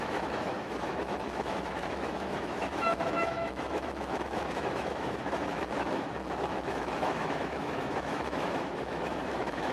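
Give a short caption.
Long freight train of covered sliding-wall wagons rolling past at steady speed: a continuous rumble of wheels on the rails.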